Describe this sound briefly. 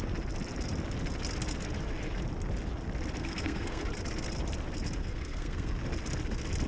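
Wind buffeting an action camera's microphone while a mountain bike rolls fast along a dirt trail. Knobby tyres crunch over the ground and the bike keeps up a steady stream of small rattles and clicks over bumps.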